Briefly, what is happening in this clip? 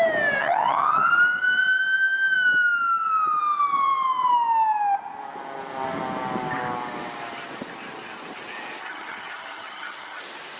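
Fire department emergency siren wailing: each cycle rises quickly.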